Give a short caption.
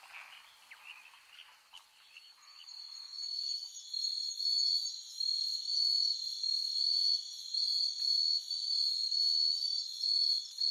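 Recorded nature ambience of frogs and insects.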